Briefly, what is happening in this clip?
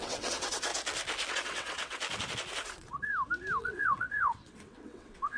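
A person whistling to call racing pigeons into the loft: short rising-and-falling notes in quick groups of three to five, repeated over and over.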